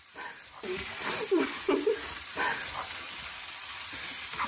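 Kimchi fried rice sizzling in a hot frying pan as it is stirred with a wooden spatula, growing louder about a second in. A few short voice-like sounds rise over the sizzle.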